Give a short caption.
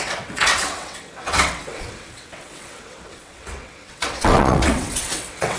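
Flat's front door opening and shutting: a few short latch clicks.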